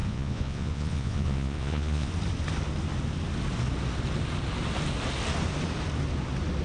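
Wind buffeting the microphone in a steady low rumble, over waves washing against the jetty rocks.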